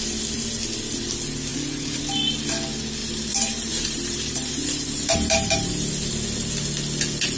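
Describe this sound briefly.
A utensil tapping and scraping against a nonstick pressure cooker in short, scattered clicks while par-boiled basmati rice is spread in it, over a steady sizzle of ghee heating beneath the rice.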